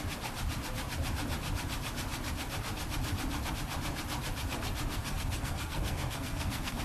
This is the sound of the waterwheel that used to power the mill. I am not sure if the National Woollen Museum was always a working wool factory, but many factories in the UK which would have historically produced wool would have taken some power from the rivers, and so this sound is an industrial sound, inexorably connected with historic textile production.